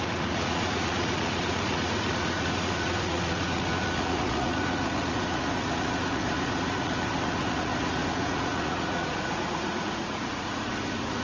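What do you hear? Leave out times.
PACCAR MX-13 inline-six turbodiesel engine idling steadily, with a steady high whine over the idle.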